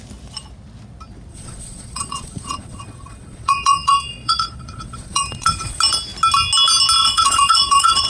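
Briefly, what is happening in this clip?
Small metal bell on a brown mountain sheep's neck ringing in quick, irregular strikes as the sheep moves its head.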